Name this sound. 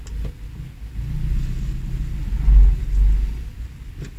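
traffic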